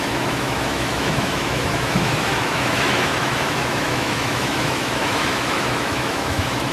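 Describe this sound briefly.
Large injection molding machine running: a steady hum with a rushing hiss over it.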